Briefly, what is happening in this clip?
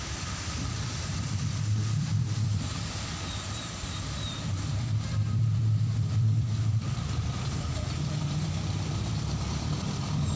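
Engine of a vehicle being ridden in, running as it drives along and its pitch shifting with speed, over a steady hiss of tyres on a wet road.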